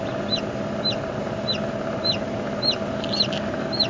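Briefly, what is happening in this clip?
Newly hatched chicken chick peeping inside an egg incubator over the incubator's steady hum.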